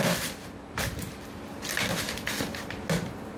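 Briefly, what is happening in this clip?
Shallow plastic tray scraping and clattering on a tiled floor as a cat paws at it and shoves it around. There are a few short bursts.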